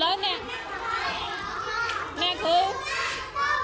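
Young children's voices chattering and calling out, several at once.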